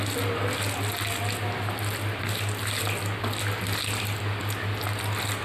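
Bare fingers squishing and mixing rice with dal and mashed egg on a steel plate: soft wet squelches with small clicks, over a steady low hum.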